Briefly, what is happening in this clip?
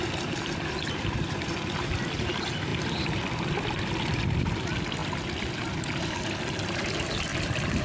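Shallow paddy water trickling and lapping steadily.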